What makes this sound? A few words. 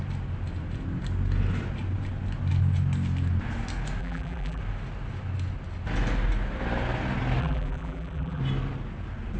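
allen key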